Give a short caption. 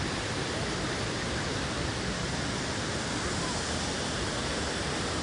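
Steady rushing of shallow river water flowing over rock ledges and cascades.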